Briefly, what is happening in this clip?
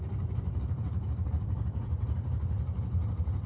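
Drag-race car engine running hard with its pitch falling away.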